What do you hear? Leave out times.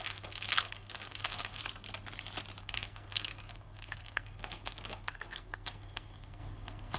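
Thin clear plastic packaging crinkling and rustling in irregular crackles as felt-tip markers are unwrapped and pulled out of it.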